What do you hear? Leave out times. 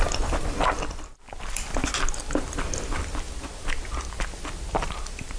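Close-miked eating of jjajangmyeon (black-bean-sauce noodles): chewing and wet mouth clicks.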